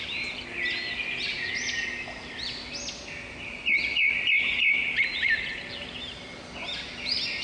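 Birdsong ambience: many small birds chirping and twittering, faint, with a louder run of quick chirps about three and a half seconds in.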